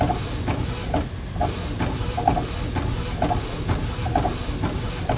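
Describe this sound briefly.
Epson Stylus Photo P50 inkjet printer printing onto a CD/DVD: the print-head carriage shuttles back and forth in a quiet, regular ticking rhythm.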